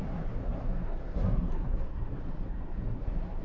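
Diesel engine and road noise of an intercity coach under way, heard from on board: a loud, steady low rumble.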